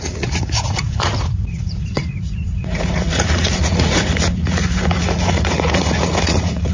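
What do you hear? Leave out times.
Handling of camping gear: rustling and three sharp knocks.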